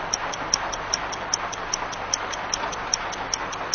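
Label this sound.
clock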